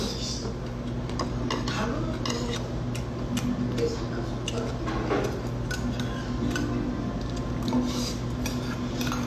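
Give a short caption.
Stainless-steel spoon and chopsticks clinking and scraping against a small stainless-steel bowl and an earthenware pot while soup is dished up and eaten. The clinks are scattered.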